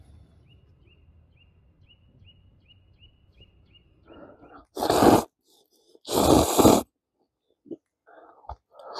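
A man eating spicy instant noodles sneezes twice, two loud explosive bursts about a second apart with a short intake of breath just before. Earlier a small bird chirps faintly, about three short chirps a second.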